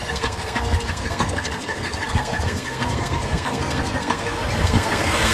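Juki HZL-009S computerized sewing machine stitching a lettering pattern into fabric: a fast, steady clatter of the needle mechanism, with a brief rush of noise near the end.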